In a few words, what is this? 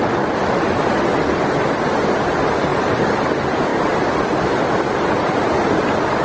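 river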